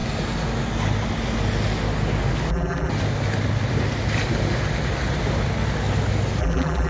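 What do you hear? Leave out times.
Water bus engine droning steadily under the rush of water and wind on the microphone.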